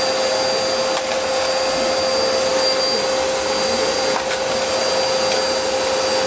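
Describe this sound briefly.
Vacuum cleaner running steadily, a constant motor noise with a fixed high whine.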